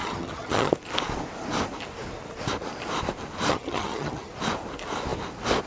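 Irregular soft rustles and light knocks from a judoka drilling pulls against a resistance band: the judogi cloth swishing and bare feet shifting on the tatami, roughly one or two a second.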